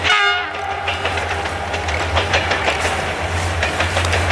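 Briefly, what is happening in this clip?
Locomotive-hauled passenger train approaching with a low rumble.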